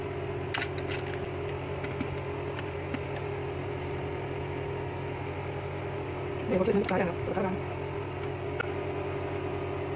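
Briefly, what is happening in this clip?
Scattered small clicks and taps of plastic stand-fan base parts and bolts being handled and screwed together by hand, over a steady hum.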